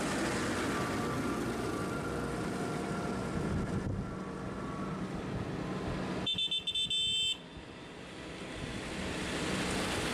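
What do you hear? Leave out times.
A procession of light-decorated tractors driving past one after another on a wet road, diesel engines and tyres passing, with their horns tooting several times.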